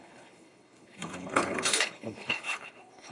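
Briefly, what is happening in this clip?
Clattering handling noise and sharp clicks from a Sears record changer being worked by hand, its spindle and front control lever being set.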